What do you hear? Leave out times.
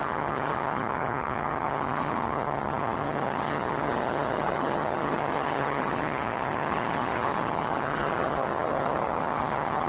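Road traffic on a dual carriageway: continuous tyre noise of cars and articulated lorries passing, swelling and easing as each vehicle goes by, under the low engine drone of the heavy trucks.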